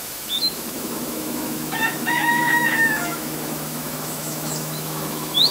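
A rooster crows once, about two seconds in, over a low steady hum. Short rising bird chirps follow twice near the end.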